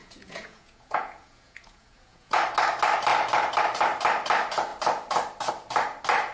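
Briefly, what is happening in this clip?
Kitchen knife chopping a red onion on a wooden chopping board.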